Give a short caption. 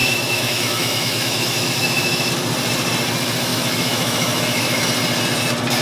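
Bandsaw running and ripping a 5/8-inch strip off a hardwood block fed along the rip fence: a loud, steady machine noise with a high hiss and a few steady tones.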